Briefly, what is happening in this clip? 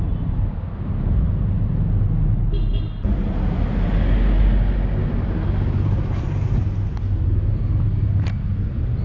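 Street traffic noise: a steady rumble of passing road vehicles.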